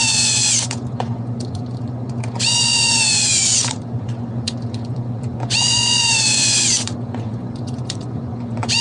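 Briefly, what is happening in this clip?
Small cordless power driver running screws into an RC crawler's wheel hub.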